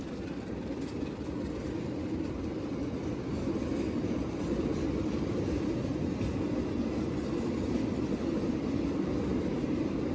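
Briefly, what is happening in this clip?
Empty oil tank wagons of a freight train rolling past close by.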